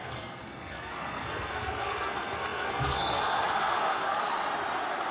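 Indoor basketball game: the ball thumps on the hardwood court amid spectators' and players' voices, which swell in the hall from about a second in. A brief high whistle sounds just past the middle.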